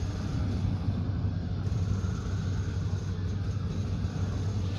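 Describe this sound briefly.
Hand-held LPG gas torch burning steadily, a constant rumbling hiss from the flame as it heats a bitumen waterproofing membrane on a concrete wall.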